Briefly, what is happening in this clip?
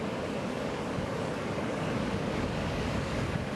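Heavy Pacific surf breaking and washing up a sandy beach, a continuous rush of waves that swells and eases slowly, with wind buffeting the microphone.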